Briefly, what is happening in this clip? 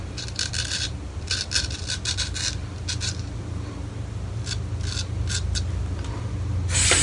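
Straight razor scraping through four days' stubble under the chin in quick runs of short strokes.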